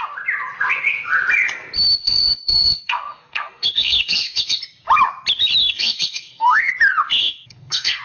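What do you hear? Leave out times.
White-rumped shama singing loudly.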